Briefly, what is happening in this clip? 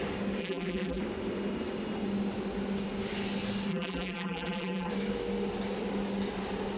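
PVC hose extrusion line running: a steady machine hum from its motors, with a few short bursts of hiss.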